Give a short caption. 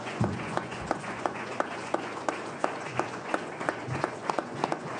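Audience applauding, a dense patter of many hands with some sharper claps standing out.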